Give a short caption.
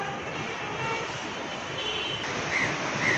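City traffic: a steady hum of vehicles with frequent car horns honking at varied pitches.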